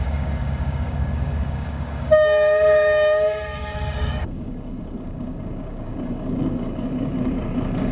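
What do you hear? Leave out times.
D19E diesel-electric locomotive's engine running with a steady low drone.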